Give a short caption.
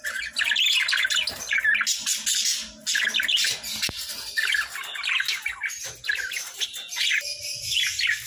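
A flock of budgerigars chattering and chirping.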